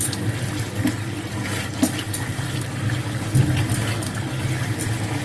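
Semolina halwa bubbling and sizzling steadily in a non-stick wok over a raised flame as it is stirred with a spatula, with a few light clicks.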